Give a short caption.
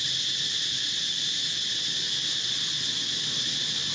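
Insect chorus droning steadily at one high pitch, unbroken throughout.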